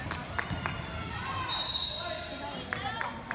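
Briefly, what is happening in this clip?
Gym sounds during a youth basketball game: spectators' voices and shouts over a basketball bouncing on the hardwood floor.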